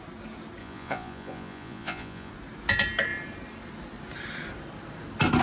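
Wooden spoon knocking and scraping against a frying pan and a cooking pot as fried chestnuts and onion are emptied out: a few light knocks, a ringing clink about three seconds in, then a louder clatter of cookware near the end.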